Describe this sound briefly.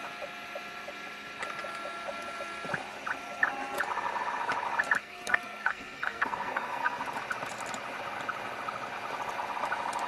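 A 3D printer running, its stepper motors giving steady held tones.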